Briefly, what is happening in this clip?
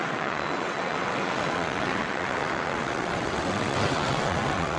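Twin Pratt & Whitney JT12 turbojets of a North American Sabreliner 40A running at taxi power while the jet taxis: a steady jet noise that holds an even level throughout.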